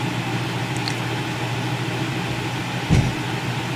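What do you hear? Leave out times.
Steady low background hum.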